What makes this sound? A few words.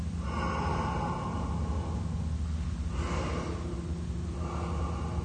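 breathing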